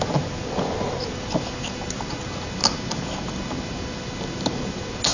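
Small plastic wire-harness connector being handled and plugged together: faint scattered ticks and taps, a sharper click about two and a half seconds in, and a loud snap near the end as the two halves latch.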